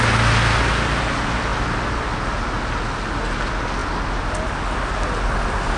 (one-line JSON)
{"title": "Storgatan/Kungsgatan, Sollefteå, Street crossing", "date": "2011-07-18 10:50:00", "description": "The ending stop of the soundwalk at the rather busy (for being a small town) street crossing of Storgatan and Kungsgatan. Rain is still present which can be heard very\nwell in the wheels in water sounds. When listening here we realized there is a mismatch on one of the manhole covers in the street there so when cars are passing over it, it makes a heavy metal sound which brings a special aural profile to this place (here it is only heard once or twice though). WLD", "latitude": "63.17", "longitude": "17.27", "altitude": "2", "timezone": "Europe/Stockholm"}